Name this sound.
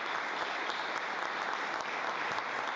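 applause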